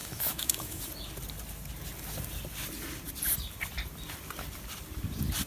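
Seven-week-old puppies snuffling and mouthing at a hand, with scattered small clicks and rustles over a low rumble.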